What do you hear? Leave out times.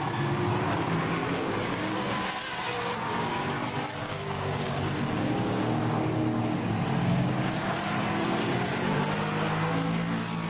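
A field of super late model stock cars racing around a short oval, their V8 engines running hard.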